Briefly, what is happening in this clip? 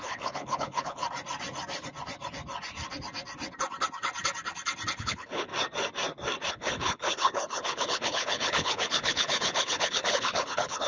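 A small handheld rotary tool with a round grinding bit whines at high speed against a steel katana blade, its pitch dipping and rising as it is pressed into the metal.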